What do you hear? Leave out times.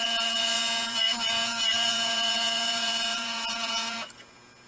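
Scroll saw running and cutting thin wood: a steady motor hum with a fine sawing rasp.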